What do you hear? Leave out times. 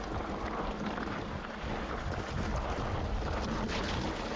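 Wind buffeting the microphone with a low rumble, as on a moving ride.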